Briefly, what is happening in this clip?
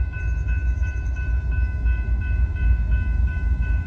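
BNSF freight train's diesel locomotive air horn sounding the grade-crossing signal of long, long, short, long, over the low rumble of the approaching locomotives. The last long blast is the loudest, as the engines come alongside.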